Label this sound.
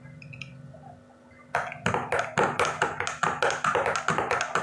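spoon in glass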